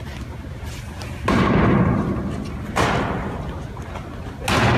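Three heavy thuds about a second and a half apart, the first the loudest, each ringing out in the echo of a large gymnasium.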